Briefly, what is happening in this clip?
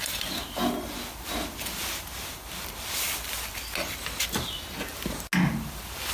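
Colchester Master lathe's drive pulley, which doubles as the brake drum, being worked off its spindle by hand.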